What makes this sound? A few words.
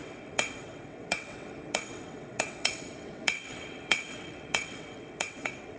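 hammer and anvil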